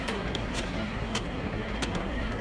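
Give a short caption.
Humvee's diesel engine idling steadily.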